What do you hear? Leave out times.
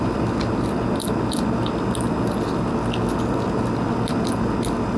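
A squirrel cracking and chewing seed from a bird feeder, picked up close by a microphone on the feeder: irregular sharp crunches and clicks.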